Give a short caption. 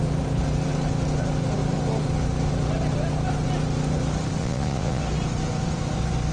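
A steady low engine hum, like a vehicle idling.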